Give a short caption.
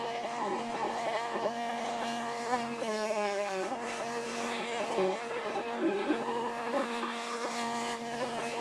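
Several Pro Stock race car engines running hard around a short oval. Their pitch rises and falls over one another as the cars accelerate down the straights and ease off into the turns.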